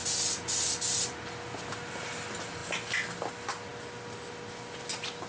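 Aerosol spray paint can hissing in two short bursts as base coat is sprayed onto a car fender. Then a few light, scattered clicks and taps.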